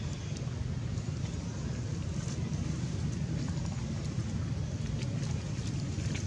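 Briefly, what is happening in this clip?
Steady low rumbling noise, with a few faint short clicks.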